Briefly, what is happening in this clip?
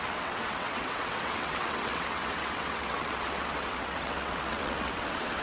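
A river in spate after heavy overnight rain: the steady rush of fast, swollen floodwater.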